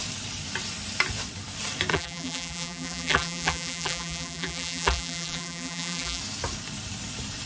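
Thinly sliced pork, put into the pan frozen, sizzling in hot oil in a nonstick frying pan while a wooden spatula stirs it and pries the frozen clumps apart. Over the steady sizzle come irregular sharp clicks, about one or two a second, as the spatula knocks against the pan.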